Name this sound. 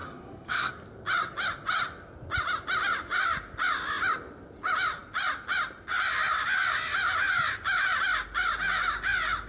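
crow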